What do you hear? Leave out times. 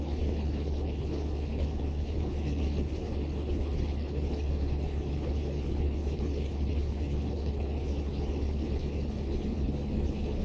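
Light aircraft's piston engine and propeller running steadily in flight, heard inside the cabin as a loud, even drone.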